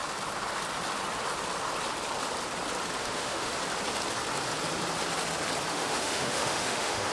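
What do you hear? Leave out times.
Fountain jets splashing steadily into a stone basin, an even rush of falling water.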